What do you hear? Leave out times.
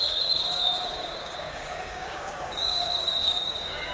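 Wrestling-hall din: overlapping shouts of coaches and spectators with thuds, and sustained referee whistle blasts from the mats.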